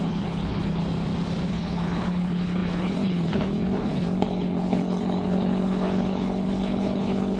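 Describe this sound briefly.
Yamaha YZ250 two-stroke dirt bike engine running while riding, loud and steady.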